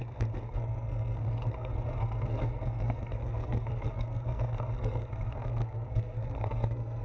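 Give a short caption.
Bicycle rolling over a brick-paved street, heard through a handlebar-mounted camera: a steady low rumble of road vibration with constant fine rattling and clicking.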